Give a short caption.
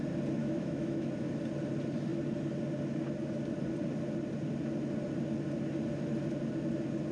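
Cabin sound of a Boeing 737-700's CFM56-7B jet engines running steadily at low taxi power: a constant, unchanging hum with a thin steady whine above it.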